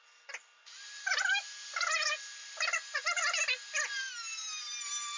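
Dremel rotary tool with an abrasive cut-off wheel spinning up to a high whine about a second in, then cutting through a thin metal rod in several rough grinding bursts. Near the end the whine drops in pitch.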